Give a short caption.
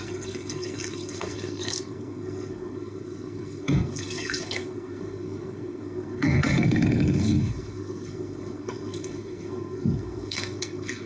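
Vinegar poured from a bottle into a glass jar in a couple of goes, with glassy knocks and clinks of the jar and bottle against the glass plate and counter in between.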